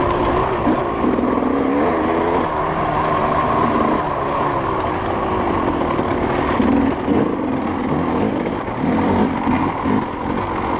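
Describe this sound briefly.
Off-road dirt bike engine running hard through a race, its pitch rising and falling constantly with the throttle.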